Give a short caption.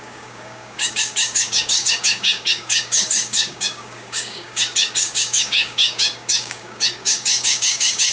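A zebra finch fledgling giving food-begging calls.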